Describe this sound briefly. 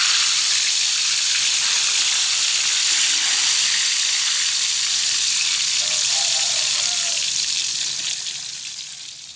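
Boiled cassava pieces deep-frying in hot oil in a wok.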